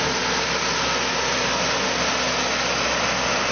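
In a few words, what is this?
paver engine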